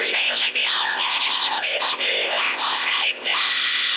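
Shrill screaming and cackling laughter from several overlapping voices, loud and continuous with no clear words.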